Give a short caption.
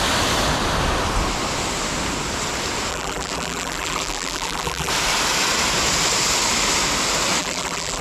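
Sea waves washing on the shore, a steady rushing noise, with wind gusting on the microphone.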